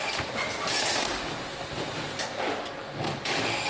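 Automatic carton strapping machine running, with a short burst of hiss about every two seconds as it cycles.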